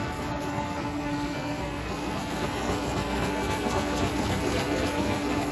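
Flexo printer slotter with inline folder gluer running in production: a steady mechanical din of rollers and feed belts carrying corrugated board blanks, with a constant hum under it.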